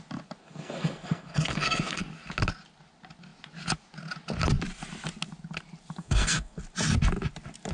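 Cardboard box being scraped, scratched and knocked in irregular bursts, with sharper knocks about four and a half seconds in and again about six and a half seconds in.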